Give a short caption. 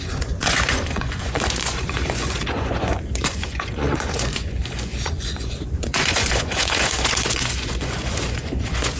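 Soft gym chalk blocks crushed by hand in a bowl of chalk powder: irregular sharp crunches and snaps as pieces break.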